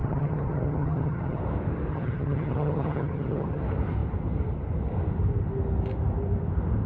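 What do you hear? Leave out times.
Boeing 737 airliner's jet engines giving a steady rumble as it lands and rolls out along the runway.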